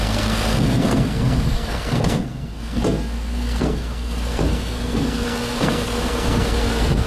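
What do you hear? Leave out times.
Truck engine running with a string of sharp knocks.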